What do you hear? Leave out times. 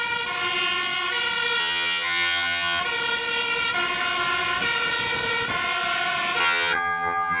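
Two-tone sirens of Dutch emergency vehicles, more than one at once, alternating high and low notes.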